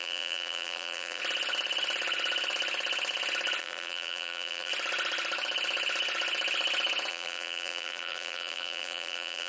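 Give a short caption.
PM Research Solar Engine No. 3 flame-licker (vacuum) engine running steadily at speed, a rapid even mechanical clatter from its piston and flame valve as the spirit-burner flame is drawn into the cylinder.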